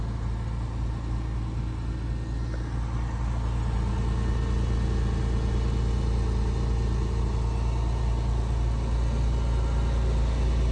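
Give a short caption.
2000 Porsche 911 Carrera 4's water-cooled 3.4-litre flat-six idling steadily soon after a cold start, with no ticking or knocking.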